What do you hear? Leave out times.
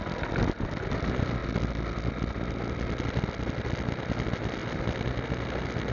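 Motorcycle engine running while riding.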